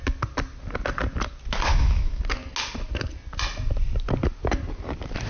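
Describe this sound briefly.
Handling noise of a Jelly Comb wireless mouse being taken apart by hand: irregular small clicks, taps and scrapes of the plastic shell, screwdriver and circuit board, with a few louder knocks.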